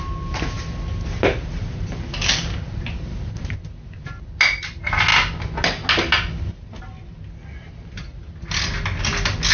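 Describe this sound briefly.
Metal hand tools clinking and a socket wrench ratcheting as bolts are run in on a motorcycle engine.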